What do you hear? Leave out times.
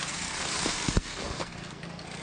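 A small engine running steadily with a low hum, under a rushing hiss of riding noise.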